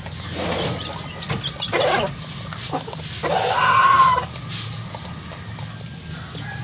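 Shamo chickens clucking softly as they feed, with one longer call about three seconds in and light taps of pecking at feed on the ground.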